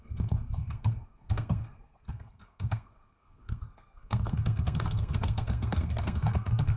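Typing on a computer keyboard: a few scattered keystrokes in the first three seconds, then a fast, continuous run of typing from about four seconds in.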